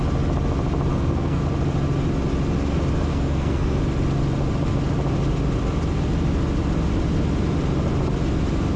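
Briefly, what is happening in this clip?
Helicopter in flight.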